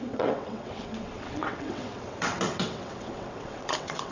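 Kitchen cookware and utensils being handled: a few scattered light clicks and knocks, two close together about halfway through and a small cluster near the end.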